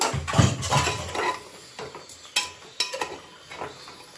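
Metal spatula clinking and scraping against a pressure cooker pot while chicken pieces are stirred. The knocks and scrapes come thickest in the first second and a half, then a few single clinks follow.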